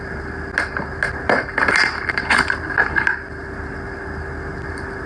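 Hands handling an ornate metal makeup compact: a quick, irregular run of sharp clicks and taps for about two and a half seconds, starting about a second in, over a low steady hum.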